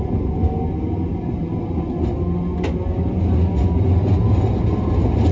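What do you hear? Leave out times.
Hiroshima Electric Railway 1900-series streetcar (former Kyoto city tram) running along the line, heard from on board: a steady low rumble of wheels on rail. Over it a faint motor whine slowly rises and falls with speed, and a few sharp clicks come from the wheels and track.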